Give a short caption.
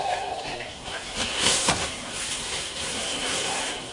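Pigs grunting and moving about in a barn pen as a piglet is picked up.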